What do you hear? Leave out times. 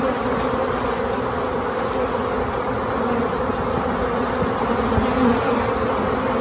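Honey bee swarm buzzing as a dense, steady hum after being brushed off its cluster, with hundreds of bees in the air.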